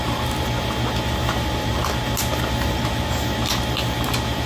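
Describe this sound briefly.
Scattered sharp clicks and taps of a package being handled and worked open by hand, over a steady low hum.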